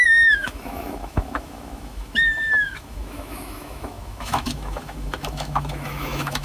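Calico kitten giving two short, high-pitched mews about two seconds apart, each dipping at the end, amid light taps and scuffs of paws on the carpeted cat tree.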